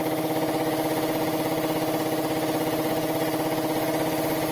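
Air compressor running steadily with a fast, even pulsing, under the hiss of a siphon-feed spray gun spraying paint.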